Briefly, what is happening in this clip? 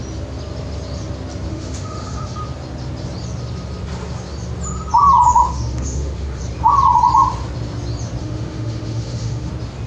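Zebra dove (perkutut) cooing.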